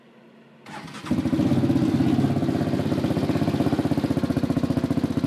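Yamaha Raptor 700R single-cylinder four-stroke engine started on its electric starter: a brief crank about half a second in, then it catches and settles into a steady, rapidly pulsing idle.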